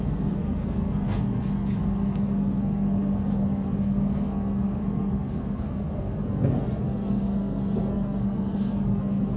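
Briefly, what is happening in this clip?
Interior noise of a moving passenger train coach: a steady rumble of wheels on the rails under a constant low hum, with a few faint clicks and knocks scattered through it.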